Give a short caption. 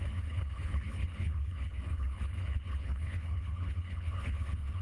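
A motorcycle riding steadily along a road at speed: a constant low rumble with road noise, with no sharp changes.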